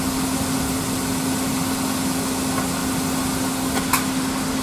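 Steady electrical hum of running kitchen equipment, with one faint click about four seconds in.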